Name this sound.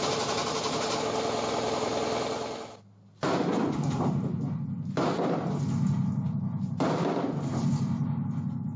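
hydraulic pump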